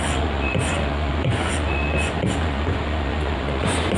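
Stylus tip tapping and scratching on an iPad Pro's glass screen while drawing: a few sharp taps roughly a second apart with soft scraping between them, and a quicker cluster of taps near the end, over a low steady hum.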